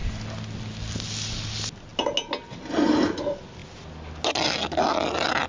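Cookware being handled: a steady low hum for about two seconds, then after a sudden cut, clinks and irregular scraping and clattering of pots and utensils.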